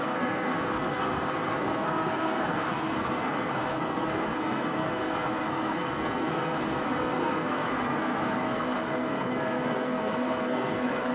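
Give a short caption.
Cold-rolled ribbed steel bar production line machinery running: a steady mechanical hum and whine with a few fixed tones over an even rush of noise.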